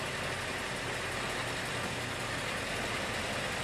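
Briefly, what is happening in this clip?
Scania S 730 heavy-haulage tractor's V8 diesel running steadily.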